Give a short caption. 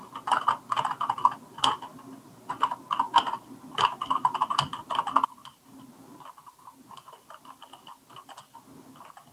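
Typing on a computer keyboard.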